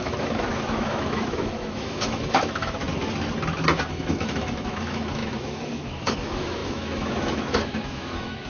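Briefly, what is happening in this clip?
Beyblade X spinning tops whirring as they race around a plastic stadium floor, with sharp clacks each time they collide. It starts suddenly with the pull of a string launcher.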